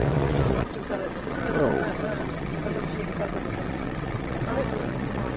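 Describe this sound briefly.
A game-drive vehicle's engine runs steadily, with wind on the microphone.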